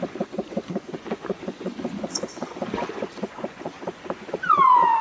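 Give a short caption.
Weddell seal calling underwater beneath the sea ice: a fast, even train of pulses.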